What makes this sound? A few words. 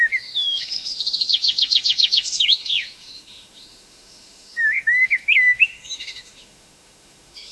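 bird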